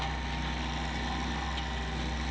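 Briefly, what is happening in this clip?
Scania R520's 16-litre V8 diesel engine running steadily.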